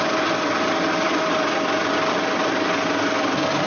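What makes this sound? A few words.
potato peeler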